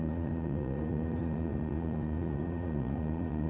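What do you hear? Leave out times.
Boeing 737-800 cabin noise in flight: the CFM56 engines run with a steady drone and several steady whining tones over the airflow rumble.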